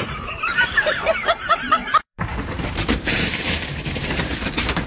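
A person giggling in quick, high, wavering bursts, which cut off suddenly. Then comes an even rustling noise with scattered light knocks.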